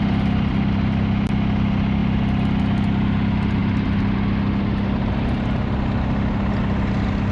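Vintage farm tractor engines running steadily as the tractors drive along, an even engine drone that does not change in pitch.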